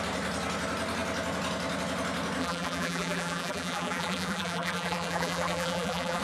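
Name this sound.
motorcycle engine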